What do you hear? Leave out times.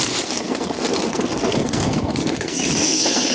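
A large flock of domestic pigeons flapping and fluttering their wings in a dense crowd, with cooing among the clatter.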